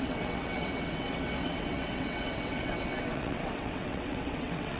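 Steady high-pitched turbine whine over a broad rumble from a McDonnell Douglas MD-80 airliner at the gate. The high whining tones drop out about three seconds in, leaving the rumble.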